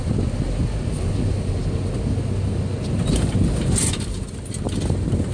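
Off-road vehicle engine running at low speed, heard from inside the open cab, with body and load rattling and knocking over a rough dirt trail.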